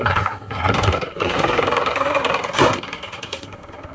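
Super General top-loading washing machine running its spin cycle: the motor and drive spin the drum with a mechanical whir that starts just after the beginning, holds for about three seconds with a sharp knock near the end, then tapers off. It is running again after its corroded wiring harness connector was replaced.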